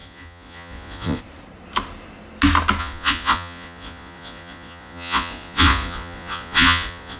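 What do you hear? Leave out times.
Irregular clicks and taps of a computer keyboard.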